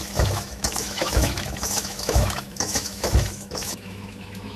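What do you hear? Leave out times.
A hand squeezing and mixing seasoned raw chicken pieces with soy sauce in a stainless steel bowl.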